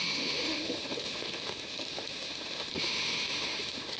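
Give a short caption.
Scuba diver breathing through a regulator underwater.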